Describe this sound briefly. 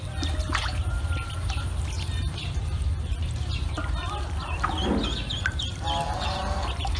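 A group of ducklings peeping: a steady stream of short, high-pitched peeps, with a few lower calls now and then.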